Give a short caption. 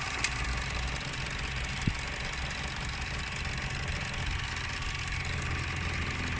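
Holden Cruze's Ecotec four-cylinder engine idling steadily, heard close up from the open engine bay.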